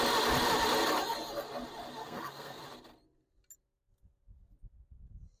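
Farmall Cub's electric starter cranking the four-cylinder engine for about three seconds without it firing, loudest at first and then dying away as the starter is released.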